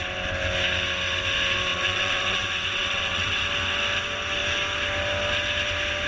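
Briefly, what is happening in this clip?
Motorcycle riding at highway speed: the engine drones with its pitch slowly rising and falling, under steady wind noise.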